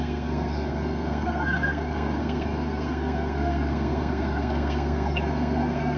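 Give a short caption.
Heavy diesel engines of earthmoving machinery running steadily, their pitch shifting slightly now and then.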